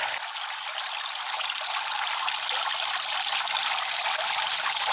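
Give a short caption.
Water pouring steadily from a pipe and trickling into a small pond.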